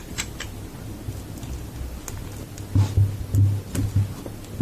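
Small plastic parts of a mini tripod and its ball-head mount being handled and screwed together: a few faint clicks at the start, then a run of soft low knocks and bumps from about three seconds in.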